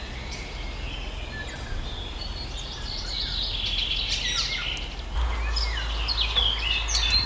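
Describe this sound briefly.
Small songbirds singing in three long bouts of rapid, high chirping notes, with a faint steady low hum underneath.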